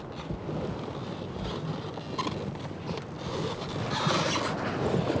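Rustling and scraping of a person moving about in a large folded-paper boat, with scattered small knocks. It gets louder for about a second near the end.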